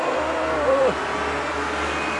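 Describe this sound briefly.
A car running on the road, a steady low rumble that grows slowly louder.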